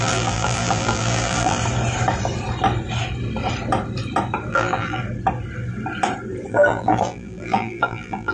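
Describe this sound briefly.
Wooden spatula stirring chunks of cauliflower and potato through thick masala in a steel pot.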